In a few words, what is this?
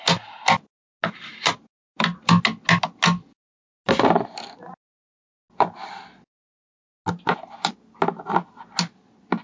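magnetic balls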